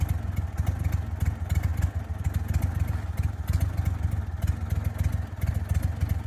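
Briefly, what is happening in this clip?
Crawfish boat's engine running steadily, with crawfish and wire traps clattering onto a metal sorting table.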